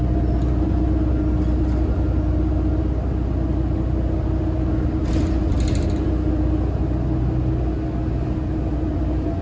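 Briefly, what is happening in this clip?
Cummins ISL9 inline-six diesel of a New Flyer D60LFR articulated bus running under way, heard from inside the cabin.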